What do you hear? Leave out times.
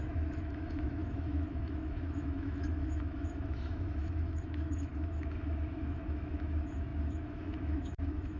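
Steady road and wind noise of a bike under way, a continuous low rumble with faint, scattered high ticks.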